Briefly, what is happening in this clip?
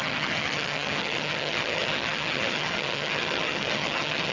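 Steady rushing of a waterfall, about 10 metres high, falling water heard as an even noise.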